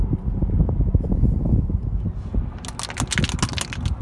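Car tyre rolling slowly over asphalt with a low rumble, then, about three seconds in, a quick run of sharp cracks and snaps as it crushes a plastic toy bicycle.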